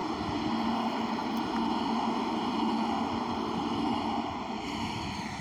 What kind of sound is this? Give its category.
Sound effects > Vehicles